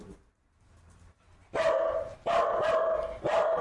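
Dog barking three times in quick succession, long, loud barks starting a little under two seconds in.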